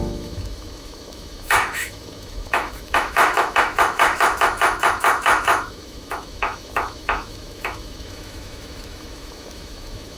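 Chef's knife slicing a carrot on a plastic cutting board: one cut, then a quick even run of about five knife strikes a second for some three seconds, then a few slower cuts.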